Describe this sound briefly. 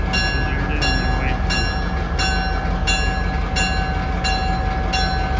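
Diesel locomotive's engine running with a deep pulsing rumble while moving slowly in a rail yard.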